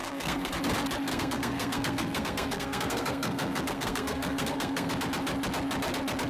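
Exhaust of a Mk4 Toyota Supra firing a rapid machine-gun string of loud pops and bangs, about nine or ten a second, while the engine holds one steady pitch on the rev limiter.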